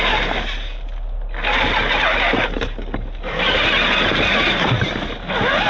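RC crawler's brushed electric motor and gearbox whining in bursts as it is driven over gravel and a log, cutting out twice briefly, with a few sharp knocks about four and a half seconds in.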